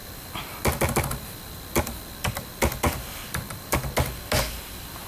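Computer keyboard typing: about a dozen irregular keystrokes, starting about half a second in and ending with the loudest stroke near the end.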